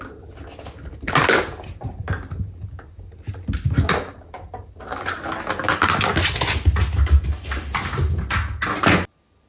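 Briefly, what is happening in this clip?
A cat batting a small ball across a wooden floor: paws scrabbling and the ball knocking about, in several bursts of clattering with a few sharp knocks.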